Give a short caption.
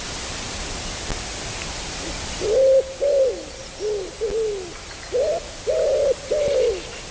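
Common wood pigeon singing.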